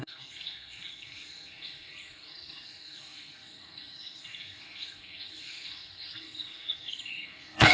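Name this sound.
rifle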